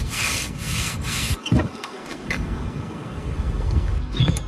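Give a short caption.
Handling sounds of a Rolls-Royce convertible's interior fittings: a sharp click.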